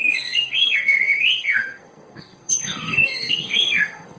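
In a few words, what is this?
shama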